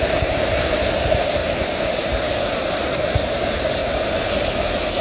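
River water flowing past the bank, a steady rushing noise with no change. A few faint high chirps come about one and a half seconds in, and a single sharp tap sounds near the end.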